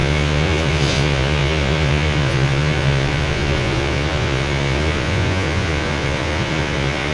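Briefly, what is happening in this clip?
Volvo Olympian double-decker bus's diesel engine and drivetrain heard from inside the upper deck while the bus drives along, a steady deep drone over road noise.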